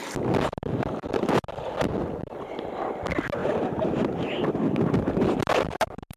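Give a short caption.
Loud, turbulent rushing of whitewater with wind buffeting the microphone and scattered knocks against it.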